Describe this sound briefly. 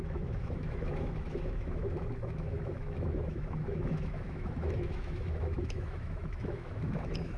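Wind buffeting the microphone over water rushing and splashing along the hull of a Laser 2 sailing dinghy moving at speed.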